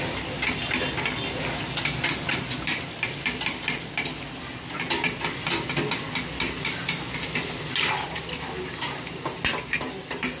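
Metal ladle stirring chicken karahi in a steel karahi wok: many sharp, irregular clinks and scrapes of metal on metal, several a second, over a steady low hum.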